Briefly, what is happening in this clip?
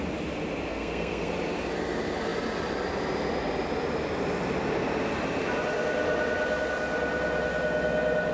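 Tokyu 8500-series electric train slowing into a station.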